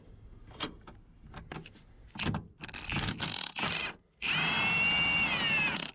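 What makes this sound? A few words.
power drill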